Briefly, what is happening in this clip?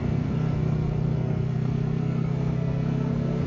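Kawasaki Ninja 650's parallel-twin engine through an Arrow full-system exhaust, heard from on the bike with wind noise underneath.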